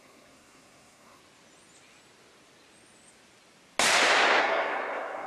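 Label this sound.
rifle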